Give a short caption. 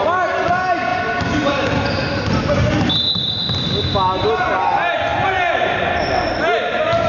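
Basketball game in a gym: sneakers squeaking on the hardwood floor in many short rising and falling chirps, and a basketball bouncing.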